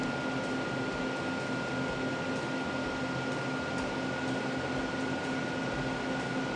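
Ninja dual-zone air fryer's convection fan running with a steady hum and a thin high whine, as the timer runs out and the machine goes into its cool-down.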